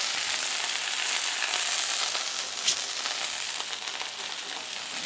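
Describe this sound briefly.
Strip steaks and fat sizzling in a hot cast iron skillet as the steaks are lifted out. The sizzle dies down gradually, broken by a few sharp pops.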